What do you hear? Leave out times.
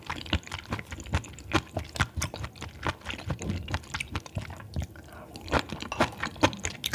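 Close-miked chewing of raw baby squid (horaegi) sashimi: rapid, dense mouth clicks and smacks as the firm raw flesh is chewed.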